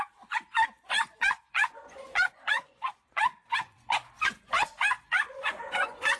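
Tibetan terrier yelping over and over, short high-pitched rising yelps at about three a second.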